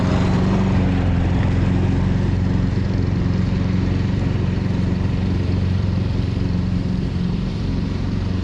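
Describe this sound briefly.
Hayter Pro 41 petrol lawn mower engine running steadily under cutting load.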